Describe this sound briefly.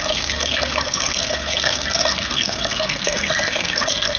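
Aquarium water trickling and bubbling steadily with many small drips and splashes, the sound of a tank's filter or aeration running.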